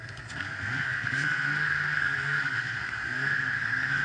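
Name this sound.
snowmobile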